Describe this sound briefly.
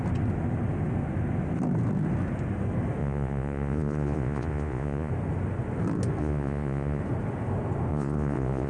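Car cabin road noise while driving at highway speed on a wet, slushy road, a steady low rumble of tyres and engine.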